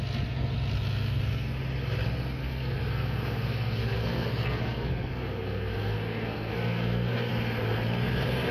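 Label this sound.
tractor engine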